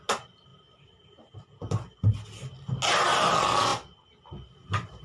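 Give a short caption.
Packing tape pulled off the roll in rasping strips onto a cardboard box.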